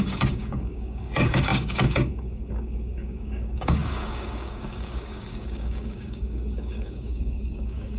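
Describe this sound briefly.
Wooden spatula scraping and knocking against a nonstick frying pan as a pancake is loosened and flipped, with a few sharp knocks.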